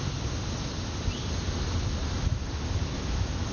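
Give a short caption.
Steady rushing background noise with a constant high-pitched whine over it; no distinct tapping stands out.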